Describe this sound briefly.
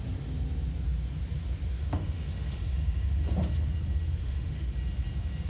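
Steady low rumble of a trackless tourist road-train riding through city traffic.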